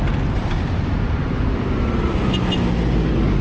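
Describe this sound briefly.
Busy road traffic: car and truck engines passing close by, their pitch rising and falling as they speed up and pull away over a steady roar of tyres and engines.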